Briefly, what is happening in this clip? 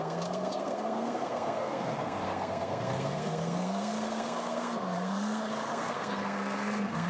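Car engine being revved hard, its pitch climbing and dropping again and again, over steady tyre noise on the dirt road.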